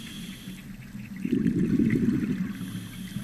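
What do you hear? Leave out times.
Scuba diver breathing through a regulator underwater. Each breath is a short hiss on the inhale.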